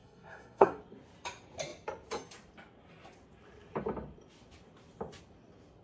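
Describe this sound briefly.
Ceramic bowls and a metal spoon clinking and knocking against a square nonstick pan and a wooden cutting board as ingredients are scraped in and the bowls and spoon are set down: a scattered string of short clinks.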